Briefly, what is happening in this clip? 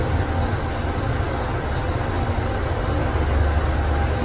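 OTIS ACD4MR passenger elevator car travelling upward, heard from inside the car as a steady low rumble and hum.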